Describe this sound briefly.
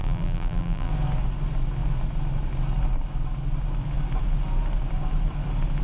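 Harley-Davidson Street Glide's V-twin engine running steadily while riding, with wind and road noise, heard from behind the windshield.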